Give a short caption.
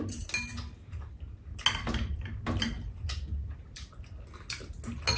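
Metal spoons and chopsticks clinking and scraping against bowls and a large round metal serving tray during a meal, in a scattered series of brief clinks.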